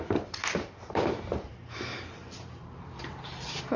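Scattered knocks and bumps from handling: a plush toy and a handheld camera being knocked about. There are several sharp knocks in the first second and a half and two more close together near the end, over a faint low hum.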